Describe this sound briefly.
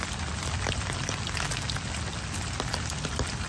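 Steady rain falling, with many irregular sharp ticks of individual drops landing close by.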